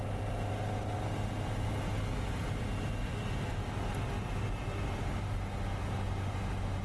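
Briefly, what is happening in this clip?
Ferrari 308 GTB's V8 engine heard from inside the cabin, pulling steadily in fifth gear at track speed.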